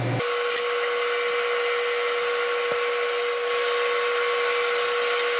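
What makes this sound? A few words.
welding arc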